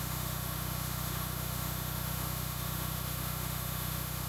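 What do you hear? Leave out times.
Titan 5500 W diesel generator, a single-cylinder copy of the Yanmar L70, running steadily.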